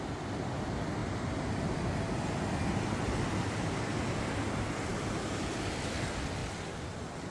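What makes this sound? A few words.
surf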